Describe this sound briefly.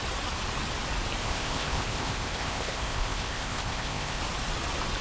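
Steady rain: an even hiss of falling drops that holds the same level throughout, without any rise and fall.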